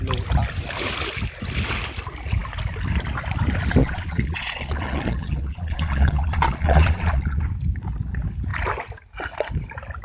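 Shallow water splashing and trickling as hands stir through a bucket of small live fish, with scattered wet clicks and slaps and a steady low rumble underneath.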